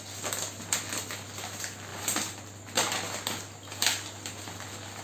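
Sheets of bouquet wrapping paper rustling and crinkling in irregular bursts as they are folded and gathered by hand around the stems.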